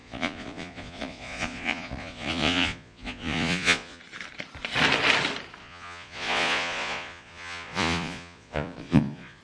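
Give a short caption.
A cardboard box being opened and a label printer unpacked: irregular rustling and scraping of cardboard flaps and crinkling plastic wrapping. Now and then there is a thunk as something is set down on the desk.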